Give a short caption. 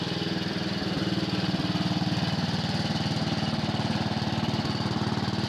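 12-horsepower Briggs & Stratton single-cylinder engine on a Simplicity Sovereign 3012V garden tractor, running steadily at speed.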